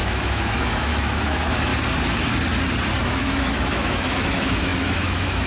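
Road traffic dominated by a large vehicle's engine running close by, a steady low drone that grows a little louder in the middle and eases off near the end.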